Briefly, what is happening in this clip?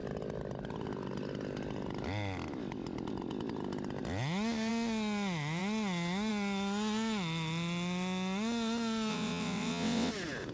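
Husqvarna top-handle chainsaw idling.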